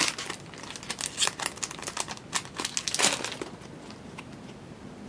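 Foil trading-card booster pack wrapper crinkling and tearing as it is pulled open and the cards are slid out, a dense crackle that is loudest and then stops about three seconds in.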